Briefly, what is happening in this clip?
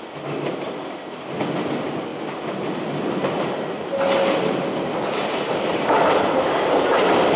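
JR Kyushu electric multiple-unit train running into the station.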